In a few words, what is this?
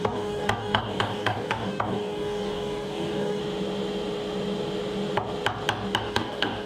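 chisel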